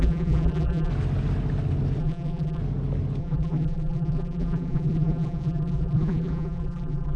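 Motorboat engine running steadily while the boat is underway: a constant low drone with no change in speed.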